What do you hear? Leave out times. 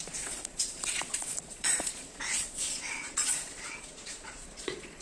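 Eating by hand from steel plates: scattered light clinks and taps of steel plates, bowls and tumblers, with hands mixing rice.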